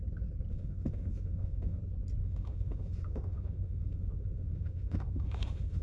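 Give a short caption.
Small outrigger fishing boat's engine running steadily, a low rumble, with a few faint clicks.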